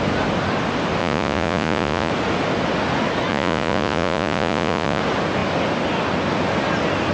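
Whitewater rapids of a canoe slalom course rushing steadily, an even, unbroken noise of churning water.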